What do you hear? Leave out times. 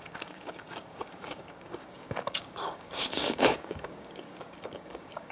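Close-miked eating of creamy pasta: wet chewing and mouth clicks.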